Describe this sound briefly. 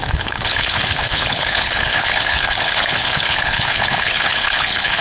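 Breaded chicken pieces deep-frying in hot oil in a camping pot over a campfire.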